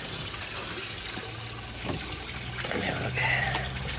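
Water steadily trickling and splashing into an aquaponics fish tank.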